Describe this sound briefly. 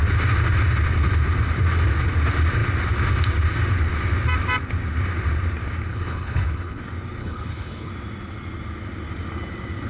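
Kawasaki motorcycle riding on the road with heavy wind rumble on the microphone over the engine.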